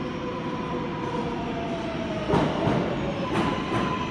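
NYC subway R142-series electric train pulling into the station: a steady rumble with a slowly falling electric whine, then wheels clacking over rail joints several times, loudest about two and a half seconds in, and a steady high tone near the end.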